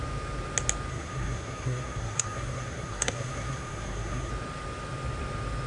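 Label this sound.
computer mouse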